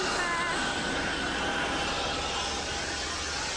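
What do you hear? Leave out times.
Steady rushing noise of jet airliners on an airport apron.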